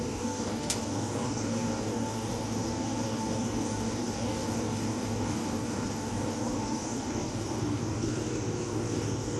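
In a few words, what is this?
hum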